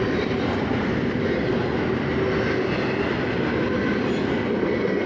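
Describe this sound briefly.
Double-stack intermodal container cars of a CSX freight train rolling past close by, steel wheels rumbling and clattering steadily over the rails, with a faint high steady whine from the wheels.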